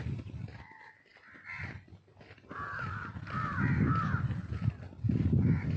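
Crows cawing: a quick run of about four caws about halfway through and more starting at the very end, over a low rumbling noise.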